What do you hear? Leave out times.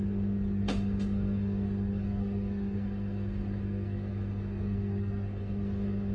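Steady low mechanical hum, one low tone with its overtones.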